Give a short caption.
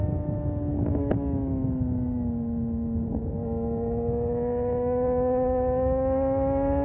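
Suzuki GSX-R 1000 L2 inline-four through a Yoshimura R11 full exhaust, running at speed with its note rising and falling as the throttle is rolled on and off.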